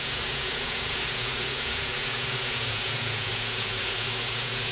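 Filet mignon steaks sizzling steadily on a cast iron grill plate on an induction cooktop, with the cooktop's steady low hum underneath.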